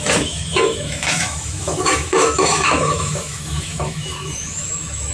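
Perforated metal skimmer knocking and scraping against a metal pot while lifting deep-fried onion slices out of hot oil. There is a string of clinks, the loudest about two seconds in, and they become sparse and quiet near the end.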